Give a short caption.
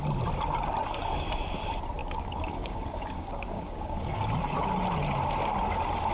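Scuba diver breathing through a regulator underwater.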